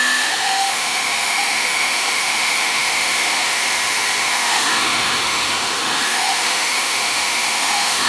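Pingo HR-1709 Qmini travel hair dryer with a DC motor, running on its high setting with its air intake covered by hand: a steady rush of air under a high motor whine that dips slightly in pitch about halfway through. Blocking the intake lets the element overheat toward the dryer's automatic thermal cut-out.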